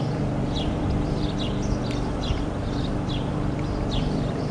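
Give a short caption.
Distant Robinson R44 helicopter giving a steady, low hum, with busy birdsong over it.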